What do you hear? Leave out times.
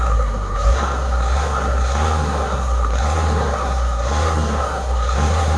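Car engine revved by quick, repeated presses of the accelerator pedal.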